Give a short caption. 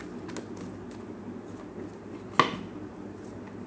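A deck of tarot cards being shuffled by hand, overhand.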